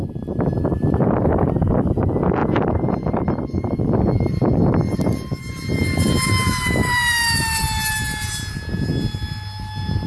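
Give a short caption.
High-pitched whine of an electric RC plane's motor and propeller on a 4S battery flying overhead.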